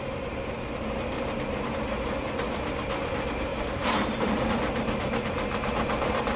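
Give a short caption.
Electric sectional drain-cleaning machine running steadily, its spinning steel cable being fed down a clogged dishwasher drain line, with several sharp knocks as the cable works along the pipe.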